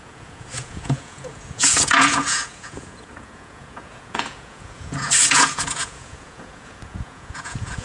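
Two pages of a picture book being turned, a short papery rustle about two seconds in and another about five and a half seconds in, with a few faint taps of handling between.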